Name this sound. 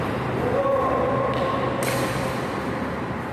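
badminton racket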